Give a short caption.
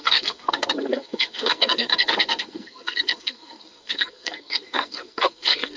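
Metal spoon scraping and knocking against a wok while chopped goat skin is stirred over a wood fire.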